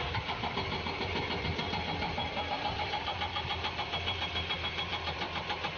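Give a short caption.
Diesel engine of heavy earthmoving machinery running, with a fast, even knocking beat and a steady low hum.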